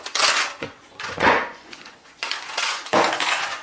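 Household handling noises: four short, noisy bursts about a second apart as someone handles things at a kitchen counter and moves about.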